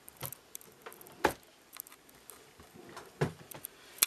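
Things being picked up and handled, with a few soft knocks and clicks. The two loudest come about a second and a half and three and a half seconds in, and a quick double click comes near the end.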